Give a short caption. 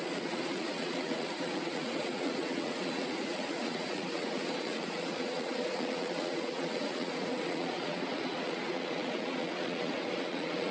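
Steady industrial noise of a running CPP cast film extrusion line's motors and blowers: an even rushing noise with a steady hum running through it.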